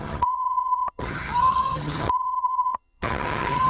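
A man yelling over wind rushing on the microphone during a controlled free-fall jump, cut twice by a loud, steady, high beep about half a second long, each followed by a moment of dead silence: a censor bleep laid over his shouting.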